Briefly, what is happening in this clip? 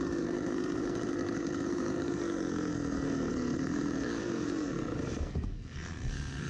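Yamaha YZ dirt bike engine running at low speed, its pitch rising and falling with the throttle before holding fairly steady.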